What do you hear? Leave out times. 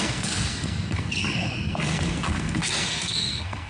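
Floorball stick and plastic ball: repeated irregular clicks and knocks as the blade handles and strikes the ball, with the ball hitting the goal and boards, and a few short high squeaks between the hits.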